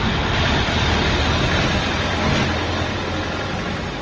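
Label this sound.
vehicle engine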